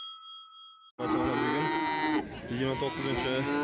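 A short bell-like notification chime rings and fades, then cattle moo loudly at close range: two long, drawn-out moos, the first about a second long and the second about two seconds.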